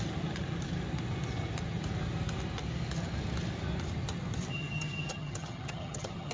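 Chicken frying on a large street-stall tawa, with a steady low rumble under it and scattered sharp clicks and scrapes of a long steel spatula working the food on the hot iron.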